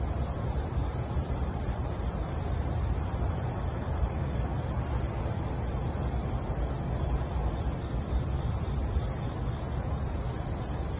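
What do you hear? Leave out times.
Outdoor ambience beside a creek: a steady high-pitched hiss with a low, even rumble beneath it, and no distinct single sounds standing out.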